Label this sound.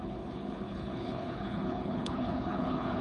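diesel locomotive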